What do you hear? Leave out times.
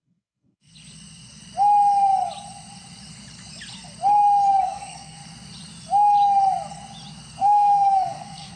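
Owl hoots mimicking a car's rear parking sensor.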